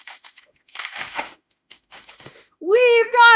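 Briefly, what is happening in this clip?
A hockey card box being opened by hand and its sealed pack unwrapped: scattered light cardboard clicks and rustles.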